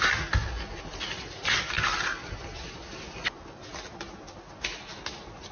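Hands kneading a flour dough on a silicone pastry mat: irregular soft thumps and dabs, busiest in the first two seconds, then sparser.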